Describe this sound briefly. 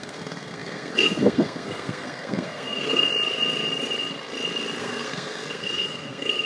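Several mopeds running as a group rides off down the street, their engine sound fading as they move away.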